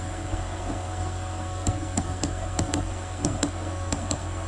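Computer mouse clicking about ten times at an uneven pace, over a low steady electrical hum.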